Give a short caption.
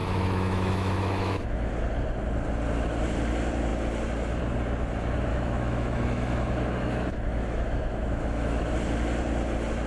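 Road traffic with heavy diesel trucks and buses running close by.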